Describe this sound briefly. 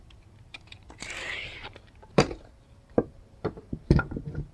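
Scattered light clicks and knocks of the wooden parts of a Langstroth hive frame being handled and fitted together on a cloth-covered table.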